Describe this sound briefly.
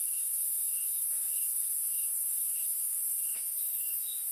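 Night chorus of crickets and other insects.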